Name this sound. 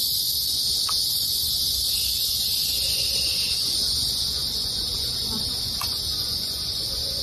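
insects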